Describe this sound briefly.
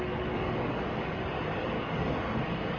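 Steady mechanical running noise with no distinct clicks or knocks, plausibly the multi-row taiyaki baking machine and its griddle plates at work.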